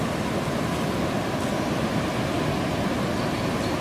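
Steady rush of fast-moving floodwater churning into white water.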